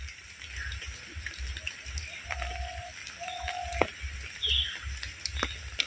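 Rain falling, a steady hiss with many separate drops pattering and clicking. Two short steady-pitched animal calls come a little before the middle.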